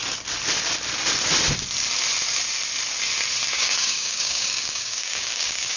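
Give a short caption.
Thin slices of raw beef sizzling loudly in a hot non-stick frying pan.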